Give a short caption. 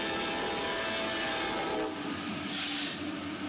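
Diesel freight locomotive air horn sounding four blasts, long, long, short, long, the standard grade-crossing signal.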